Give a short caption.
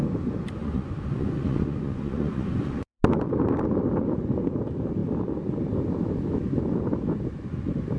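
Wind buffeting the microphone over the steady rush of breaking surf.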